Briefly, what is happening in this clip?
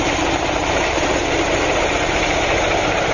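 Kamov Ka-52 attack helicopter flying low past, its twin turboshaft engines and coaxial rotors making a steady rotor noise.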